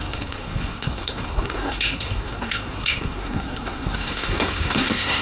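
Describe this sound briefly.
Butter melting and sizzling in hot olive oil in an Instant Pot's stainless steel inner pot on the sauté setting. Scattered sharp clinks of metal tongs against the pot break through the sizzle.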